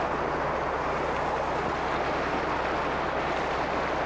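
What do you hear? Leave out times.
Shallow mountain stream rushing over a bed of stones, a steady, unbroken water noise.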